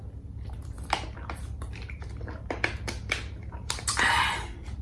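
Close-miked mouth sounds of eating and swallowing: a scatter of small wet clicks, with a short hiss a little past four seconds in.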